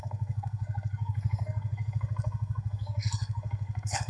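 Small motorcycle engine running at low revs, a steady rapid putter as it rolls slowly. A short sharp click about four seconds in.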